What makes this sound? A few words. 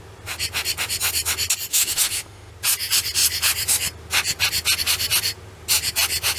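air blower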